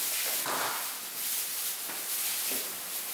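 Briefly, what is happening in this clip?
A refrigerator door is opened and groceries are handled in a kitchen: a few short knocks and clatters as items are moved and set down, with rustling noise between them.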